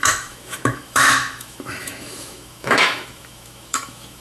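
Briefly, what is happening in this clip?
A center cap clicking and knocking against a Mugen CF-48 aluminium wheel's center bore as it is handled and pressed in to check its fit: irregular sharp clicks and clinks with short scrapes, some single and some in quick runs.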